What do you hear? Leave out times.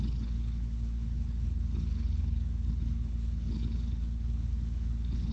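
Brown tabby cat purring steadily.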